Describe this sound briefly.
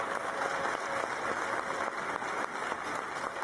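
Large crowd applauding continuously, a dense steady clapping.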